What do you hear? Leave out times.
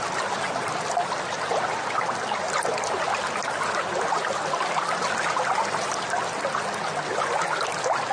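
Running water trickling and babbling steadily, like a small stream, with many small irregular splashes.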